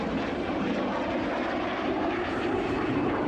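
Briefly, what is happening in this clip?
Lockheed CF-104D Starfighter's J79 turbojet running at taxi power, a steady, continuous jet roar that grows slightly louder as the aircraft rolls closer.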